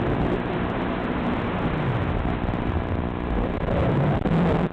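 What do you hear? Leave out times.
FPV quadcopter's brushless motors and propellers (BrotherHobby 2205 R2) whining, the pitch rising and falling with the throttle.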